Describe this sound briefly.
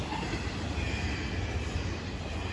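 Florida East Coast Railway intermodal freight cars (double-stack containers and trailers on flatcars) rolling past.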